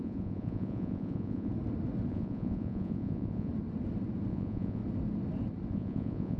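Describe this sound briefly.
Cabin noise of a Boeing 737-900ER rolling down the runway after landing: a loud, steady rumble of the wheels and CFM56 engines.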